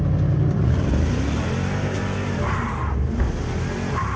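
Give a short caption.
Dodge Ram 2500 pickup's engine running hard while its rear tires spin and squeal in a burnout.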